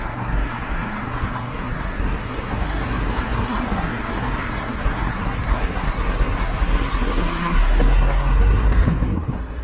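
Car and street traffic noise picked up by a camera on a car's bonnet: a steady low rumble with wind on the microphone. The rumble swells about seven and a half seconds in as the car pulls away from the junction, then dips sharply near the end.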